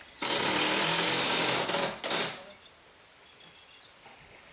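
A power tool starts suddenly and runs loud for about a second and a half, then stops. It gives one more short burst.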